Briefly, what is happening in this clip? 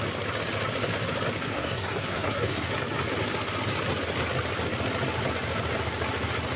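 Small single-cylinder diesel engine running steadily under load, driving a shredder that grinds organic waste into a wet mash, a constant clattering machine noise with no let-up.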